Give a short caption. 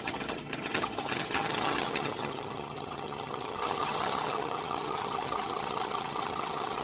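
1965 Caterpillar D8H bulldozer's diesel engine running as the machine is eased forward about half an inch to free the blade pin.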